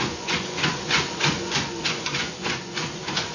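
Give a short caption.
Paws of a Rhodesian Ridgeback trotting on a running motorised treadmill belt.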